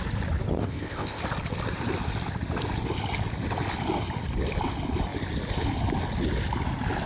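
Wind buffeting the microphone over irregular water sloshing and splashing around the legs of men wading through shallow river water while dragging a fishing net.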